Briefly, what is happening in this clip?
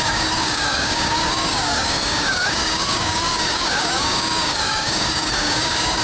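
FPV quadcopter's motors and propellers whining loudly, the pitch rising and falling constantly as the throttle changes.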